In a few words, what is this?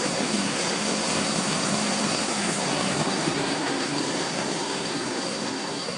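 engine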